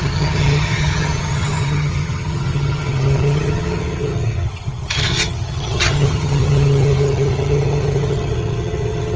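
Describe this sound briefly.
Mack DM truck's diesel engine pulling through the gears, heard from inside the cab: the engine note climbs in each gear and drops at each gear change.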